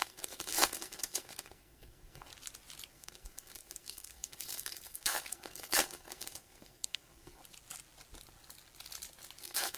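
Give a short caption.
Wrappers of 2024 Bowman baseball card packs being torn open and crinkled by hand.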